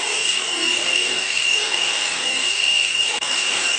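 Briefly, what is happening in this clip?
Band saw running and cutting through a thick wooden plank along a marked gun-stock outline.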